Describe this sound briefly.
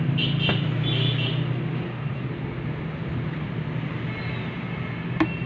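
Traffic noise.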